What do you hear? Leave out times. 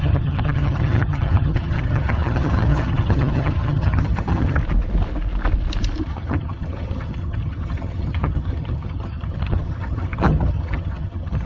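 Mountain bike rolling along a trail: the tyres crunch and rumble over the stony surface, the bike rattles with small knocks, and wind rumbles on the action-camera microphone.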